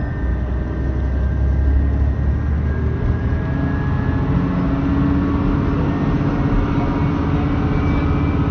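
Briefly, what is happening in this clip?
Matsuura Railway MR-600 diesel railcar under way, heard from inside the car.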